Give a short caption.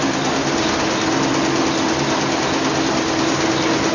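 Multi-head computerized embroidery machine running, its many needle heads stitching together in a fast, even clatter over a constant mechanical hum. It is loud and steady throughout.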